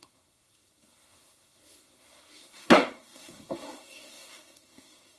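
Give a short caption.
Hands peeling cling film off a microwaved ceramic bowl on a worktop.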